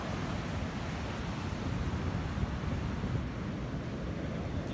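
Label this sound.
ocean waves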